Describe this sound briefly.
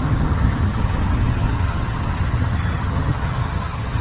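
Steady, high-pitched chorus of night-calling frogs and insects, briefly breaking off a few times, over a low hum.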